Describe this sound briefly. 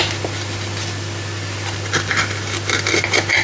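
Kitchen knife cutting through the crisp baked crust of a chicken pie on a ceramic plate: scattered sharp cracks and clicks as the blade breaks the crust and knocks against the plate, over a steady low hum.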